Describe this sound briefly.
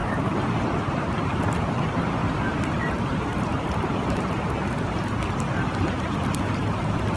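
Steady wash of rain and flowing river water, with scattered faint ticks of drops.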